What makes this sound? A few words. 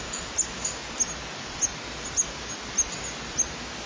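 goldfinch chicks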